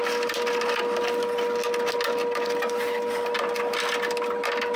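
Irregular light clicks and taps from hands working at the furnace wiring, over a steady hum.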